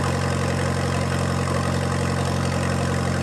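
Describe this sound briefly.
Ford Ka's four-cylinder petrol engine, newly fitted with a KO3 turbo, idling steadily just after starting, with no exhaust pipe on the turbo outlet. This is its first run after the turbo conversion.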